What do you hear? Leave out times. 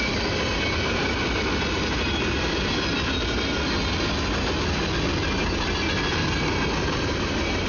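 Open-top freight gondola cars of a long train rolling past, a steady rumble of steel wheels on the rails with a high wheel squeal over it.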